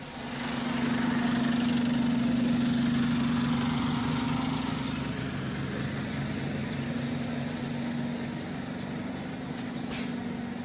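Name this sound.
bus engine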